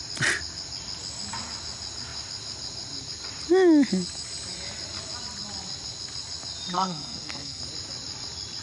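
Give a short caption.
Steady chorus of insects, a continuous high buzz. A few short, falling voice-like calls cut across it.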